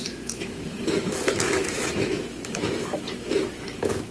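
A person chewing a mouthful of tuna salad close to the microphone: quiet, irregular mouth sounds with many small clicks.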